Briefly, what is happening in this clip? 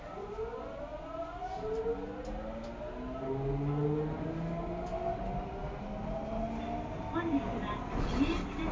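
Nagoya Municipal Subway 5050 series train, running its original unmodified GTO-VVVF inverter software, accelerating away from a station.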